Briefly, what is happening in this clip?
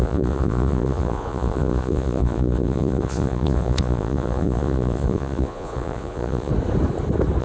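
Wind buffeting the microphone.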